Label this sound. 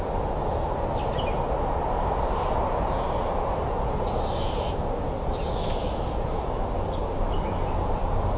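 birds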